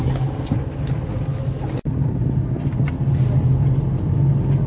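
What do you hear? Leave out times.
Road and engine noise inside a moving car's cabin: a steady low rumble.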